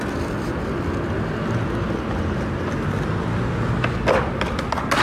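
Steady city-street background noise with a low traffic rumble. A few sharp clacks come about two-thirds of the way through.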